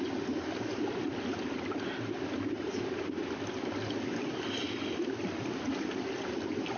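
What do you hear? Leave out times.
Shallow rocky stream flowing: a steady rush of water.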